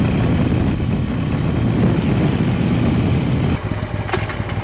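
Harley-Davidson Road King's V-twin engine running while the motorcycle is ridden, with wind rushing over the microphone. About four seconds in the engine note drops as the throttle eases off, and a few sharp clicks follow.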